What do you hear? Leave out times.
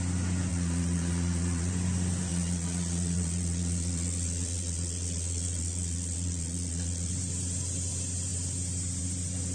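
25SC seed cleaning machine running.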